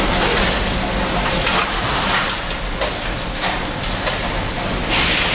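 Automatic carton-sealing machine and roller conveyor running: a steady mechanical hiss and hum with irregular clacks and knocks as cardboard cartons move along the rollers, and a louder hiss near the end.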